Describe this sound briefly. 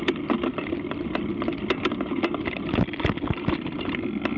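Mountain bike riding over a rough dirt trail, picked up by an action camera's microphone: a steady rumble of tyres on dirt, with frequent sharp knocks and rattles as the bike goes over bumps.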